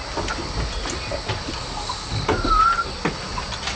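Forest ambience: a steady high insect drone, with a short whistled bird note about two and a half seconds in and a few faint clicks.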